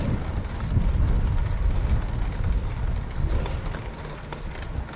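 Wind rumbling on the microphone and the hum of tyres on the road while a bicycle is ridden, easing off near the end.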